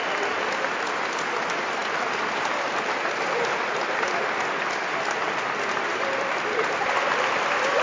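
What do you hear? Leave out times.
Large audience applauding steadily, with a few voices calling out over the clapping.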